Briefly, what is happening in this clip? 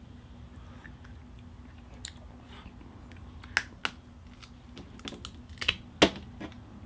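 Snow crab leg shells cracked and snapped apart by hand.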